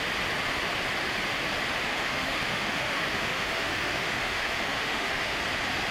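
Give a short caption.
Waterfall on the Genesee River: a heavy, steady rush of water pouring over the falls into the gorge.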